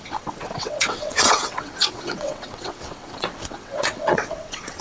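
Several people eating a meal by hand: scattered short chewing and lip-smacking sounds, with light clicks of fingers and food against plastic plates.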